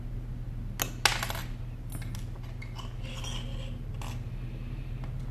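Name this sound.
metal tool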